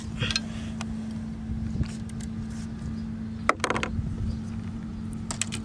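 A fish being handled in a landing net on a dock: a few light knocks and rattles, the sharpest about four seconds in, over a steady low hum.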